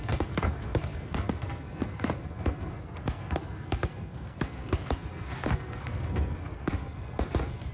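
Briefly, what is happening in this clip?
Fireworks display: aerial shells bursting in a dense, continuous barrage of sharp bangs and pops, many in quick succession, over a steady low rumble.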